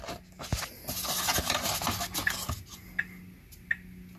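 Scattered small plastic clicks and scrapes as fingers work at a clip on a Tesla's steering column trim, with a few sharper clicks about a second in, around two seconds in and near the end.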